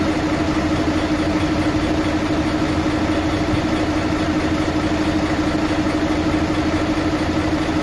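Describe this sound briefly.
Mercedes-Benz Actros six-cylinder truck diesel engine idling steadily while a diagnostic tester cuts its cylinders out one at a time. The engine has a noise that is being traced cylinder by cylinder, and the mechanic later pins it on cylinder six.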